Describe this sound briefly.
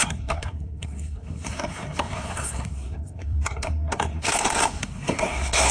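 DeWalt cordless drill-driver backing out the screws that hold a plastic air-vent assembly, in several short runs, with plastic clicks and rattles between them.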